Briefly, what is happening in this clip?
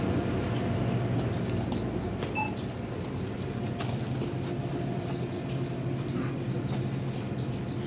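Steady hum of a convenience store's ventilation and refrigeration equipment, with a few scattered sharp clicks.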